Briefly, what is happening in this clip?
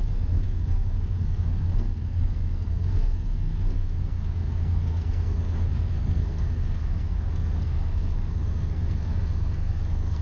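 Inside the cabin of a Mazda Autozam AZ-1 on the move: the mid-mounted three-cylinder engine's low rumble mixed with road noise, holding steady with no marked revving.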